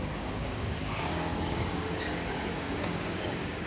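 Steady city street traffic noise: cars and motor scooters running on a busy road.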